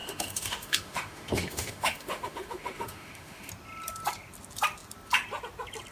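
Squirrel chattering alarm calls: an irregular series of short, sharp clucking calls, with two louder ones about four and a half seconds in.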